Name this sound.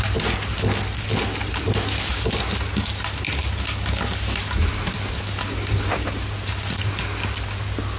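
stag beetle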